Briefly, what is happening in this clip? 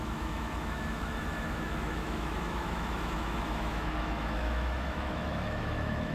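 GWR Class 166 diesel multiple unit departing, its diesel engines working hard as it passes close and pulls away, with running noise from the wheels on the rails.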